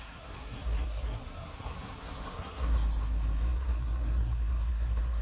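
Low rumble of a car's engine and road noise while driving. It grows louder about three seconds in, with a steady hum added.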